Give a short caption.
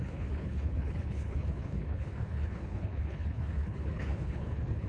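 Freight cars rolling past at close range with a steady low rumble of wheels on rail.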